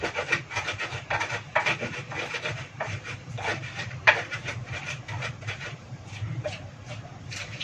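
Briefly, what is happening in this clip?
Stone pestle (ulekan) grinding and pounding spices in a small mortar (cobek): a run of irregular knocks and scraping strokes.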